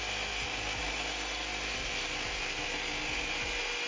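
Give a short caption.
Corded electric drill spinning a small cutting disc that grinds through a dry coconut shell: a steady motor whine over a gritty cutting sound, the pitch shifting a little as the disc bites.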